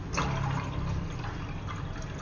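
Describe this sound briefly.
Water poured from a plastic cup into a stainless-steel pan, a faint steady splashing stream into the pooling water.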